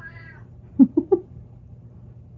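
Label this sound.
cat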